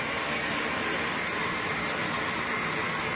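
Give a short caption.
Sawmill band saw running steadily.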